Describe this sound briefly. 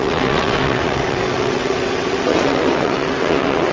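Three-coordinate CNC deep hole drilling machine running: a steady mechanical whir and rush with a constant low hum underneath.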